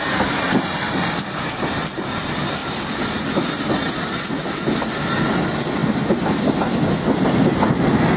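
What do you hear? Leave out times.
GWR 5700 Class 0-6-0 pannier tank steam locomotive and its vintage coaches running into the station.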